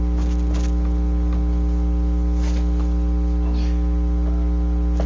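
Steady electrical mains hum, a low buzz with many overtones, with a few faint knocks and rustles scattered through it.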